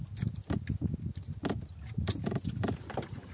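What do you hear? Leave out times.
Water slapping against the hull of a small wooden boat in irregular splashes, with several sharp knocks.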